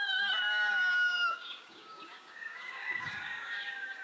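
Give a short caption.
Rooster crowing.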